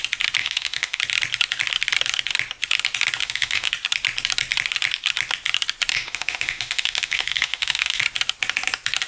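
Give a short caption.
Fast, continuous typing on a mechanical keyboard fitted with stock, unlubricated Kineticlabs Hippo linear switches (nylon housings, stainless steel springs): a dense stream of key clacks with a few brief pauses.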